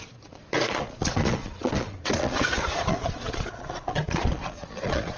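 Cardboard shipping box being cut and pried open by hand: a run of irregular scraping, tearing and rustling noises with sharp knocks, starting about a second in.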